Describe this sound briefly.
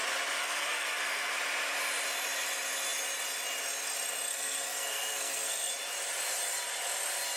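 Evolution R255SMS sliding mitre saw running with its 255 mm multi-material blade and slicing through a softwood scaffolding board in one long, steady cut.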